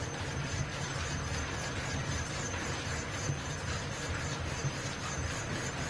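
Steam-powered line-shaft machine shop running: belts and shafting turning with a steady low hum and a quick, even clatter.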